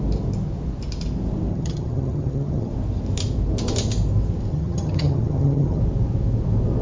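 Light clicks and taps of carbon-fibre drone frame parts and small hardware knocking together as they are handled and fitted, with a cluster of sharper clicks about three and a half seconds in. A steady low hum runs underneath.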